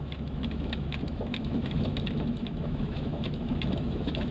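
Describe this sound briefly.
Off-road 4x4's engine running steadily under load, heard from inside the cabin, with tyres crunching over a dry dirt and gravel trail. Frequent small clicks and knocks from stones and rattles run throughout.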